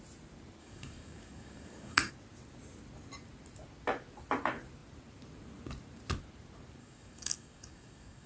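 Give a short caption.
Scattered small clicks and taps of metal and plastic flashlight switch parts being handled and gripped with diagonal cutting pliers.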